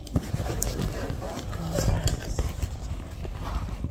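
Rustling and irregular light knocks from a handheld phone being moved about, with faint voices in the background.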